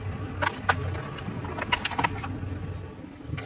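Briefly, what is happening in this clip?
Car tyre rolling slowly over objects on asphalt and crushing them.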